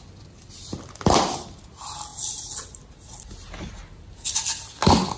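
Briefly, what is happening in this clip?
Slime being worked by hand with clay mixed in: irregular bursts of wet squishing and crackling, broken by a few sharp pops.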